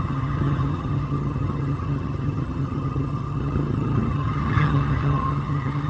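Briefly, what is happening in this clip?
Motorcycle engine running and street traffic heard while riding, a steady low rumble with several louder swells.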